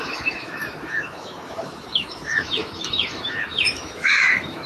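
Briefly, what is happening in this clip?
Birds calling: many short high chirps.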